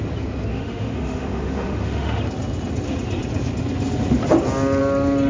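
A vehicle horn sounds one steady held note for about a second near the end, just after a short knock, over a steady low rumble of engines.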